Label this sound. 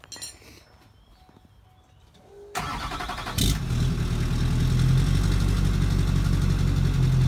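diesel truck engine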